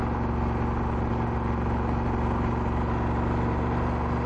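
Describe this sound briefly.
Ducati Scrambler 1100's air-cooled L-twin running steadily while the bike cruises.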